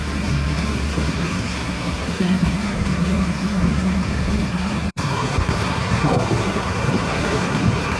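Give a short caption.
Engine of a front-end loader running steadily at a low, even idle while it hoists a truck engine on a chain from its bucket.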